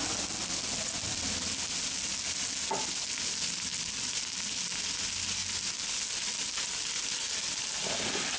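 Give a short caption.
Diced onions sizzling in clarified butter in a hot cast-iron Dutch oven, stirred with a wooden spatula.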